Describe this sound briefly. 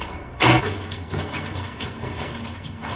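Household knocks and bumps, as of things being handled, over a faint low hum.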